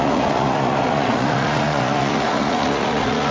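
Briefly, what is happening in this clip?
A field of WISSOTA Street Stock race cars running on a dirt oval, their V8 engines blending into one steady, loud drone.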